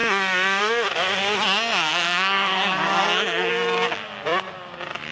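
Dirt bike engine revving hard, its pitch rising and falling quickly over and over. It drops away and goes quieter for about a second near the end, then a steadier, lower engine note cuts in abruptly.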